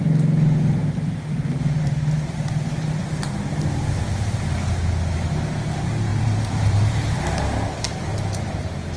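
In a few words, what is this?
vehicle engine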